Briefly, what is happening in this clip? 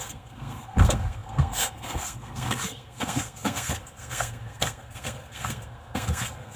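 Knocks, clicks and thumps of things being handled and moved around under the seats inside a van during cleaning.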